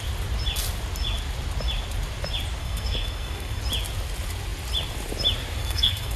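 A bird faintly calling: a short high note that falls in pitch, repeated about every half second with one pause past the middle, over a low steady rumble.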